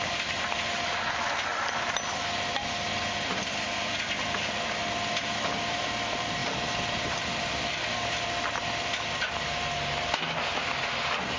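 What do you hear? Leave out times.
Tracked brick-laying machine running steadily with a constant whine, with scattered clacks of clay paving bricks knocking together.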